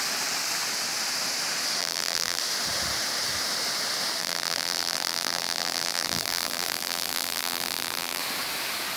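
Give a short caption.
Horsetail waterfall up close: a loud, steady rush of white water falling onto rocks and into the pool below.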